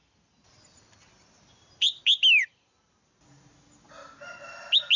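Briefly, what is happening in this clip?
Female red-whiskered bulbul calling.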